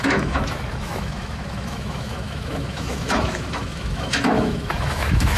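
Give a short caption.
Keys and lock of a metal fence gate being worked: a few scattered clicks and scrapes over a low steady rumble.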